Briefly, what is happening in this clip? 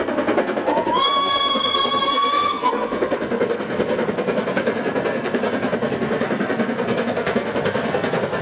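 Steam locomotive running with its train.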